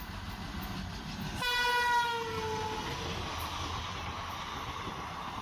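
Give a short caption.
Express train passing at speed behind a diesel locomotive.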